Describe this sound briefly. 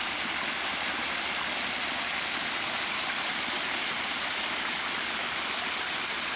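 Water of a small woodland stream and waterfall rushing steadily.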